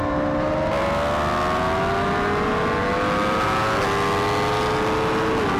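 Engine accelerating hard with its pitch climbing steadily, dropping twice at upshifts, about halfway through and near the end, over a steady low rumble.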